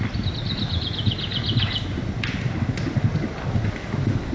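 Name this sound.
horse hooves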